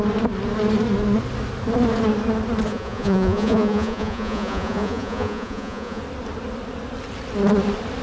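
Honeybees buzzing around an opened hive, the buzz rising and falling as bees fly close past several times. The bees are getting agitated, with increased buzzing.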